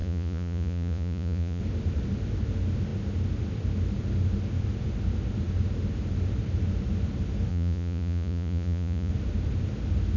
Hyundai Kona electric car - interior - car turning off - silence
vehicle, hyundai, electric, car, automobile, motor, transport, auto, ev, kona, transportation, engine